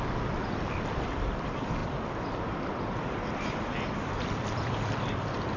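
Steady wind noise on the microphone at the water's edge. A low steady engine hum joins about four seconds in.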